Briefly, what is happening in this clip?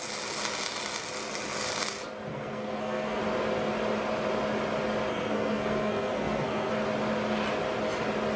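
MIG welder arc crackling and hissing in three separate tack welds.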